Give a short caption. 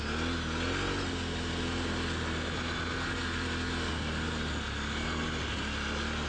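Can-Am Renegade ATV's V-twin engine running under way, its pitch rising and falling again and again as the throttle is worked over uneven trail.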